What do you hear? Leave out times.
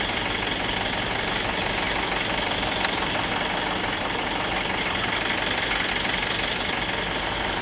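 Stopped vehicles' engines idling steadily, a jeep and a Mitsubishi Canter truck among them.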